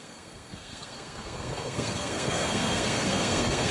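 Wind rushing over the microphone with surf on the beach, a steady rushing noise that swells louder between one and three seconds in.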